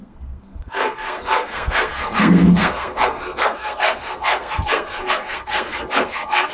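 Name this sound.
handsaw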